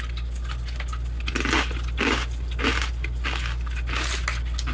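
A person chewing crunchy conch-shaped Korean corn snacks coated in peanut butter: faint, separate crisp crunches spread over a few seconds.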